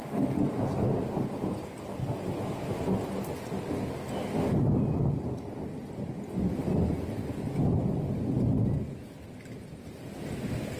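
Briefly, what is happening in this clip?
Thunder rolling in several rumbling swells.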